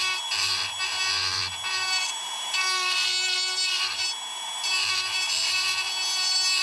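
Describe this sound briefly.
A small high-speed electric power tool runs with a steady whine and a shifting rasp as it works against material.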